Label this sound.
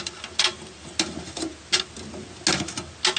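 hamster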